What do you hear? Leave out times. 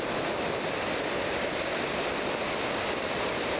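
Steady rush of wind over the onboard camera of an electric RC plane.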